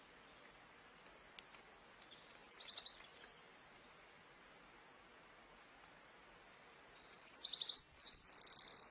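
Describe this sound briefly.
A songbird singing three high phrases, each a string of quick chirping notes running into a rapid trill. The first phrase is short.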